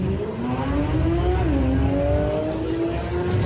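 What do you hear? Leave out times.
Chevrolet Camaro accelerating past.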